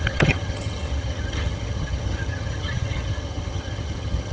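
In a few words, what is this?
camera handling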